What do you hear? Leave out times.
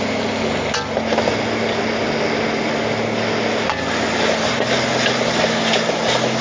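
Food sizzling in a wok as it is stir-fried, with a metal spatula clanking sharply against the wok a few times, over a steady hum.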